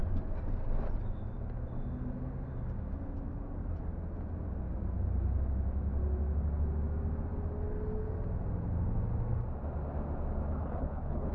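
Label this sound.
bus engine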